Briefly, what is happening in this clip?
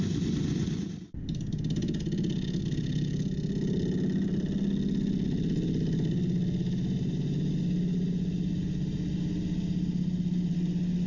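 Wood lathe running with a gouge cutting into a spinning grey alder log, a steady low drone with a hissing cut as the wood is roughed round and shaped.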